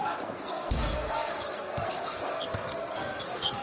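Basketball arena crowd noise, a steady din of many voices, with one sharp loud bang about half a second in.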